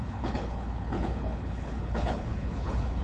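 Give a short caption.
BEC819 series DENCHA battery-electric train running along the track, heard from inside the leading car: a steady low rumble with irregularly spaced sharp clicks of the wheels passing over rail joints.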